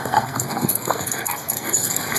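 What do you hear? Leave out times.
Two dogs playing and chasing each other, with short, irregular dog sounds.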